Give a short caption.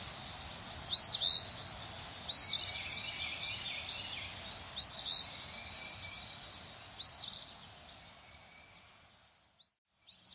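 Birds chirping, with many short high calls scattered throughout, over a steady background hiss of outdoor ambience.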